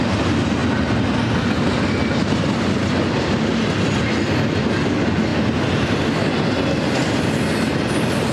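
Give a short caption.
Double-stack intermodal train's loaded well cars rolling past: steady noise of steel wheels running on rail, with no lulls.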